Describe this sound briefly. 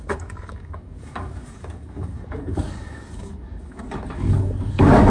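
Light knocks and handling noise.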